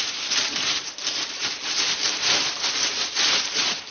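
Saree fabric rustling as it is unfolded and handled close to the microphone, an irregular crinkly rustle that swells and fades.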